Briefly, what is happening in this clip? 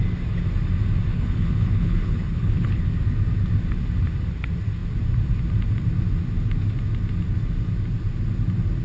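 Car driving on a paved road, heard from inside the cabin: a steady low rumble of road and engine noise, with a few faint clicks.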